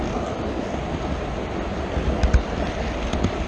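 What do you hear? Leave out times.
Steady rumble and rattle of an HO scale model train rolling along its track, heard from a camera riding on the train.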